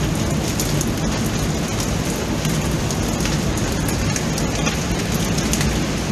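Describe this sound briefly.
Steady rain: an even hiss of rainfall with scattered sharp ticks of individual drops striking.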